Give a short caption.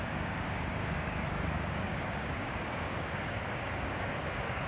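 Steady rush of a large waterfall running at heavy spring flow, a low rumble under an even hiss of falling water.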